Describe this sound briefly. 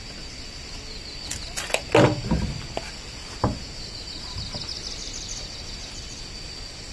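Wooden boards set down and knocked against a wooden plank floor.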